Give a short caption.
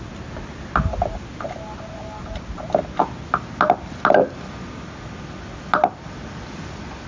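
Bioelectrical signal from a clump of fairies' bonnets mushrooms played through an oscillator.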